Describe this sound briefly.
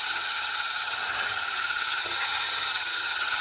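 Small electric hydraulic pump of a 1/14-scale RC hydraulic dozer running steadily at its lower speed setting, a constant whine, while the blade is being angled.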